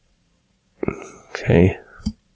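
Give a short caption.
A man's quiet voice.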